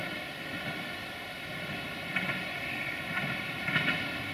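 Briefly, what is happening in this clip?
Duewag BR628 diesel railcar approaching unseen round a bend.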